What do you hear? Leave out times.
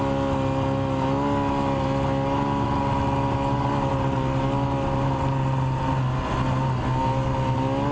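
1989 Ski-Doo Formula Plus snowmobile's two-stroke engine running under way on a trail.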